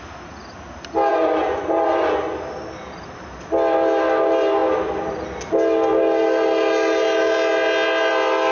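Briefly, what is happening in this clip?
Diesel freight locomotive's multi-chime air horn sounding three blasts as the train approaches.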